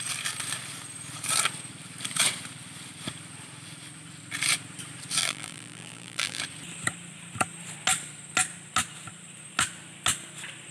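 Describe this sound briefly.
Irregular scraping and rustling.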